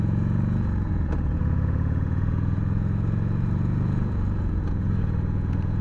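Harley-Davidson Sportster's V-twin engine running under way, pulling along the road, with brief breaks in the engine note about a second and about four seconds in as it shifts up.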